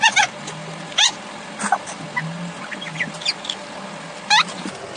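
A toddler's short, high-pitched squeals: two quick ones just after the start, the loudest a little after a second in, a fainter one near two seconds, and one more near the end.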